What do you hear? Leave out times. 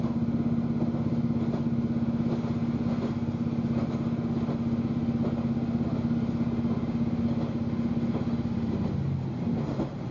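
KiHa 40 diesel railcar under way, heard from inside the passenger cabin.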